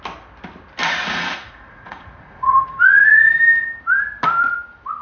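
A person whistling a short tune, several clear notes that slide up and down, in the second half. About a second in, a cordless electric impact wrench runs for half a second on a transmission case bolt, and a sharp click falls near the end.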